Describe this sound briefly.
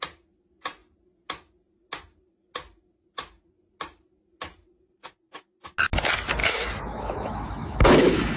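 Mechanical pendulum metronome ticking.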